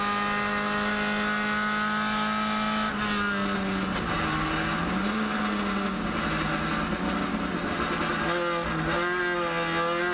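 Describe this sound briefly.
Race car engine heard from inside the cockpit under hard acceleration.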